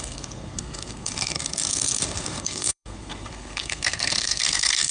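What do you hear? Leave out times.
Knife blade cutting through scored bar soap, small soap cubes breaking off with crisp, crunchy crackling in irregular bursts.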